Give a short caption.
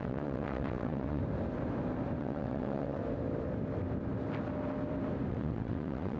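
Sport motorcycle engine running at a steady cruising speed, with wind rushing over the microphone.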